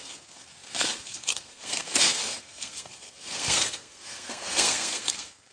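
Dry banana leaves and leaf litter rustling and crackling in irregular bursts about a second apart as a wire-mesh trap is pulled out from under them by hand.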